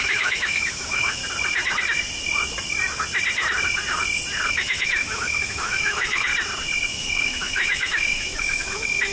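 Night frog chorus: short bursts of rapid clicking calls repeating every second or so, over a steady high trill of crickets and other night insects.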